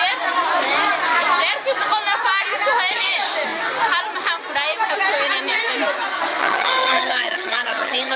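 Speech: several voices talking over one another, a woman's voice among them.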